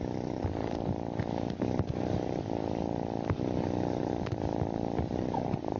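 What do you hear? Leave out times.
Cat purring loudly and steadily.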